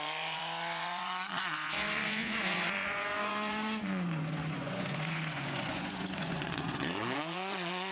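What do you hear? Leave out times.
Small hatchback race car's engine revving hard and falling back over and over as it is driven through a cone slalom, its pitch climbing under throttle and dropping on lifts and gear changes.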